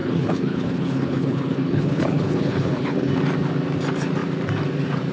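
Tent fabric rustling as a large tent fly is folded and rolled on a ground sheet, with a steady low hum underneath.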